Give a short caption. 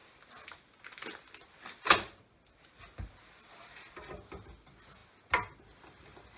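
Small screws and a clear plastic hardware bag being handled: crinkling and small clicks.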